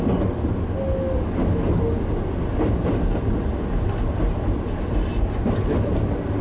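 Toyama Chihō Railway electric train running along the Tateyama Line, heard from aboard: a steady, heavy rumble of wheels and running gear. A short tone rises above it about a second in.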